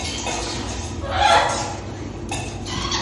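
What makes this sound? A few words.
parrot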